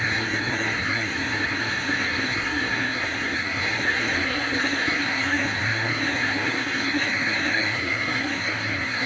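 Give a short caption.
Static hiss from the speaker of a 1970s KMC black-and-white tube TV tuned to no station, over a low mains hum. The set is running on a dim-bulb current limiter.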